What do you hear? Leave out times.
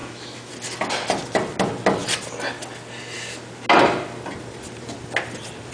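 Scattered metal clinks and knocks of steel bolts being pushed through a steel steering brace and the frame rail.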